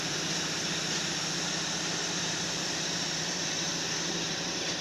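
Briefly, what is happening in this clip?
Submerged-arc welding equipment running.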